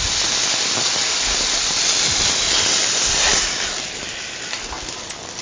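Turbot sizzling as it fries in a hot pan, a steady high hiss that dies down sharply about two-thirds of the way through.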